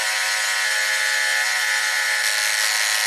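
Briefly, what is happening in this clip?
Small 12-volt electric oil transfer pump running steadily with an even-pitched whine as it pumps gearbox oil through a hose.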